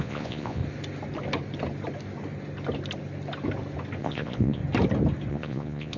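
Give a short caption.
A small river boat with a steady low hum and wind on the microphone, while a fishing setline is hauled in by hand over the bow. Scattered light clicks and taps come through.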